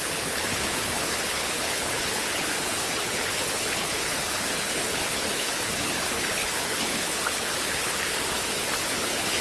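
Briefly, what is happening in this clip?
Heavy rain falling steadily on foliage and a wet tabletop, an even hiss with no letup.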